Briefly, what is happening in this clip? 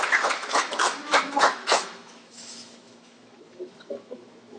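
A small audience clapping.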